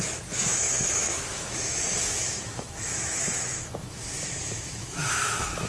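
A man breathing hard in rhythmic, hissing breaths, about one a second, from the effort of holding a back bridge.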